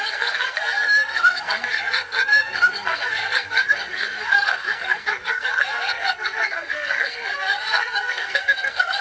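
Laughter, going on without a break, until it stops just before the end.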